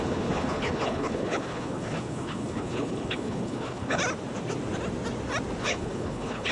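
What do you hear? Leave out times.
A black skimmer colony calling: many short, repeated barking calls from several birds, overlapping one another, over a steady background hiss.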